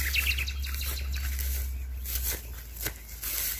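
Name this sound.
bird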